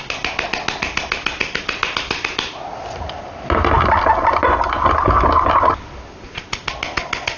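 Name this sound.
glitter shaker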